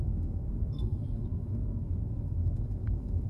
Filey, UK - the dog goes to the beach ...
The dog goes to the beach ... very occasionally we have a dog we take to the beach ... it's a rarity for her ... she gets excited and whimpers ... whines ... trills ... chirrups etc ... the whole way in the back of the car ... recorded with Olympus LS 11 integral mics ...
12 October 2016